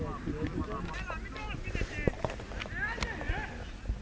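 Players' voices shouting across a football pitch, heard at a distance, with a few scattered sharp knocks; two louder calls come about a second in and again about three seconds in.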